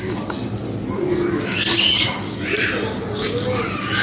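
Birds calling in the background, a few low wavering calls and some higher chirps, with faint clicks as dragon fruit peel is torn by hand.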